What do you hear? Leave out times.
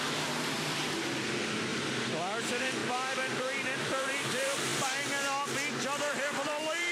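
A pack of dirt-track stock cars racing, several V8 engines revving up and down together as the cars go through the turns and past.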